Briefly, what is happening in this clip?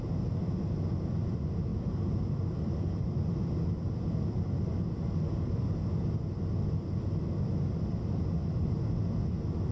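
Steady low cabin roar of a Boeing 747's four jet engines and the airflow, heard from inside the passenger cabin on final approach.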